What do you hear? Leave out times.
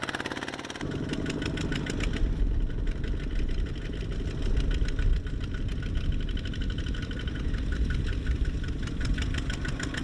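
Single-cylinder diesel engines of two-wheel walking tractors chugging steadily under load as they haul rice-laden trailers through mud.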